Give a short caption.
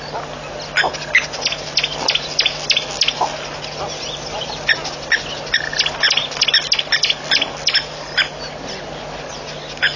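A pair of blacksmith lapwings giving rapid, metallic 'tink' alarm calls in defence of their nest.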